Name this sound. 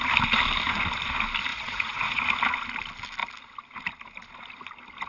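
kayak paddling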